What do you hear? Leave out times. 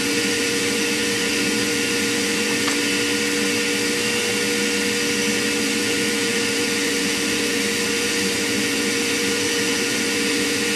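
Steady drone of a ship's engine-room machinery and ventilation.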